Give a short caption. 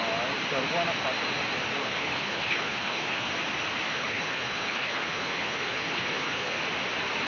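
Steady rushing of river water.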